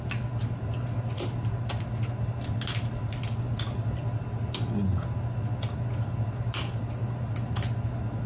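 Close-up eating sounds of crab legs: irregular sharp clicks and cracks of shell being broken and picked apart by fingers and teeth, with a wet squish between them.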